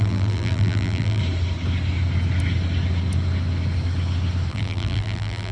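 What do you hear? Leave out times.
Distant diesel locomotive on a Union Pacific coal train, a steady low engine drone as the trailing unit pulls away.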